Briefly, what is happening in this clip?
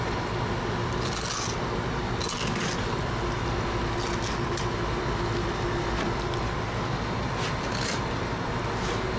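Knife cutting and scraping through an alligator gar's hard, scaly hide. It comes as scattered short scrapes and crunches.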